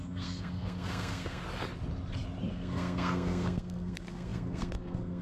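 A motor drones steadily at a constant pitch, with some rustling and a few sharp clicks about two-thirds of the way through.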